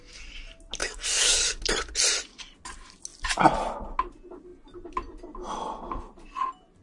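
Close-miked eating sounds: the shell of a whole cooked shrimp crackling as it is peeled by hand, then a ladle scooping ramen noodles and shrimp out of broth in a stone pot, with short clicks and wet sloshes.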